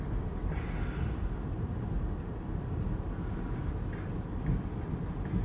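Freight train cars rolling steadily past a grade crossing: a continuous low rumble of wheels on rail, heard from inside a car.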